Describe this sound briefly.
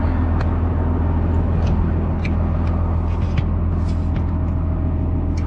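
Tractor engine running steadily under load while pulling a loaded grain trailer.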